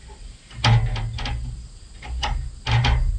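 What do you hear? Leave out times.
Galvalume ridge-cap sheet metal knocking, rattling and flexing as it is carried up a ladder against a steel roof, with irregular heavy thuds carried through the roof panels. A steady high insect trill runs underneath.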